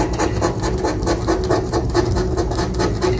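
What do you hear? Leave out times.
Coin scraping the scratch-off coating of a lottery ticket in quick, regular back-and-forth strokes.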